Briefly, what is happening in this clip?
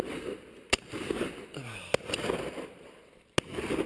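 Handling noise from a camera mounted on a shotgun as the gun is carried and swung.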